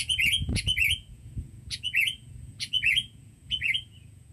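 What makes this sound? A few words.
bulbul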